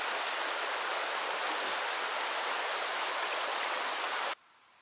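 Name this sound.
stream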